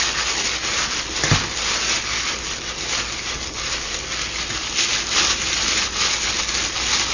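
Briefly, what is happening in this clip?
Plastic-gloved hand working cooked rice mixed with dried seaweed flakes.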